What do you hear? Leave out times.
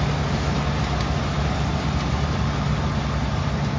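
New Holland combine harvester running close by, loud and steady, its engine and threshing machinery working as it cuts and threshes wheat.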